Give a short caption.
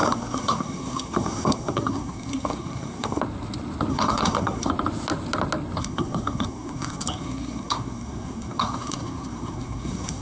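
A lutino budgerigar pecking at seeds in a ceramic bowl: irregular small clicks and taps of beak on seed and dish.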